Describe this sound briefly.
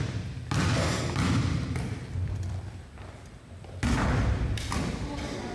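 Basketball bouncing on a gym floor during play: several hard thuds at uneven intervals, each ringing on in the hall.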